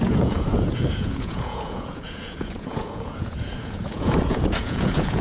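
Wind buffeting the microphone with the rolling noise of mountain bike tyres on a leaf-covered dirt trail during a ride, a continuous rumble that grows louder about four seconds in.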